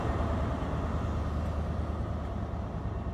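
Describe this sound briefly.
InterCity 125 HST running along a station platform.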